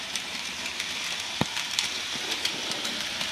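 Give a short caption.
Bachmann N-scale Durango and Silverton model train running on its track: a steady whirring of the small locomotive motor and wheels, with a few light clicks.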